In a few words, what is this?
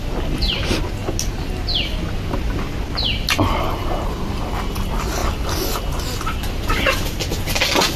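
bird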